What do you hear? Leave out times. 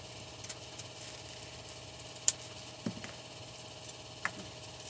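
A sharp kitchen knife cutting, with scattered light clicks of the blade on the board, over a steady low hum.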